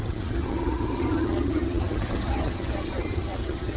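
A deep, steady rumble with indistinct, muffled voices over it.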